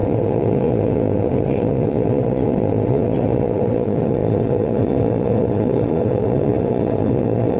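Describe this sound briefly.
Pilatus PC-12's single turboprop engine and propeller running steadily in cruise, heard inside the cockpit as a constant drone: a steady hum over a low rumble.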